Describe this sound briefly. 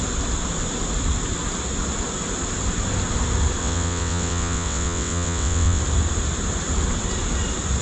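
Honey bee swarm buzzing in flight.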